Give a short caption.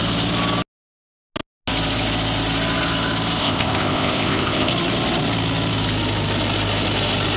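Snowcat engine running steadily as the machine plows snow with its front blade, heard from inside the cab.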